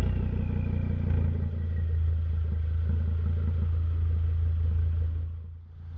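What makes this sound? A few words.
car exhaust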